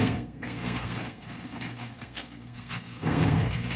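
Crinkly rustling with small irregular clicks and knocks as aluminium foil is fetched and handled.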